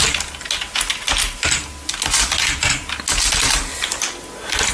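Typing on a computer keyboard: an irregular run of key clicks in quick clusters, with a brief pause a little after four seconds in.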